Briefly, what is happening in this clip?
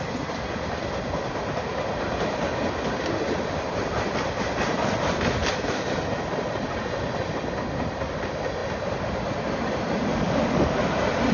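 Freight train cars (autoracks, tank cars and covered hoppers) rolling past at a steady speed: a continuous rush of steel wheels on rail, with repeated clicks as the wheels cross rail joints.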